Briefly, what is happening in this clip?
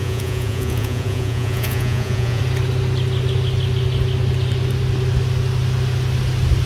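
Steady muffled low rumble of water around a camera held underwater in the shallows while a pike is released from a landing net, with a few faint clicks and ticks.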